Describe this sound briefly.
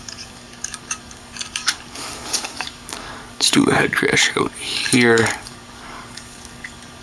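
Small metallic clicks, taps and scrapes of an opened hard drive being worked by hand, its platter turned while the read/write head is pressed against it, scoring the disk surface.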